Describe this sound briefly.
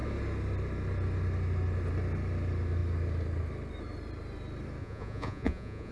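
Can-Am Outlander 570 ATV's V-twin engine running under way, its note rising and falling with the throttle.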